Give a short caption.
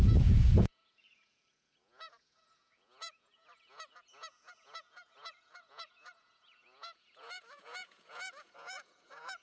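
A flock of geese honking, many short calls overlapping and growing busier.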